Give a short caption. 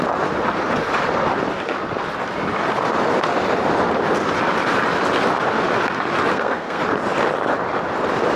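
Ice hockey practice on a rink: skate blades scraping and carving the ice make a steady hiss.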